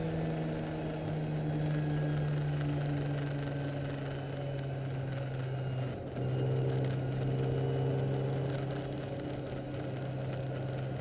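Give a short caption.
Classic Mini race car's engine heard from inside the cabin, running hard at a steady note.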